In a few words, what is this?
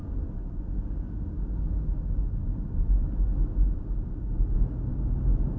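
car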